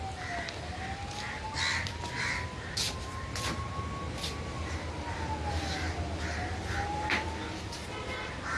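Crows cawing over and over, with a faint wailing tone slowly falling and rising behind them and one sharp click about six and a half seconds in.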